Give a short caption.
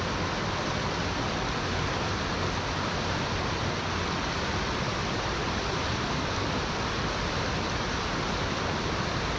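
Fast, shallow stream rushing over rocks below a small weir: a steady rush of white water.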